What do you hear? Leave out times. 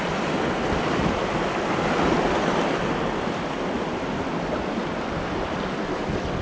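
Rushing creek water of a shallow riffle churning around an inflatable packraft, with some wind on the microphone.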